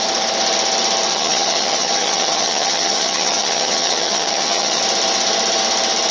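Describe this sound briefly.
Film projector running: a steady, fast mechanical clatter with a constant whirring tone.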